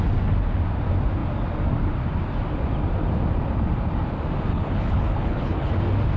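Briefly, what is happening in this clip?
Car driving on a highway, heard from inside the cabin.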